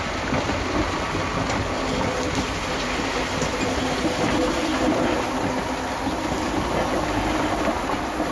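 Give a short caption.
Small steam engine running, with a steady hiss of steam.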